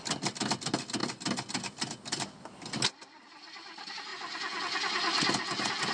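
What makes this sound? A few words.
car engine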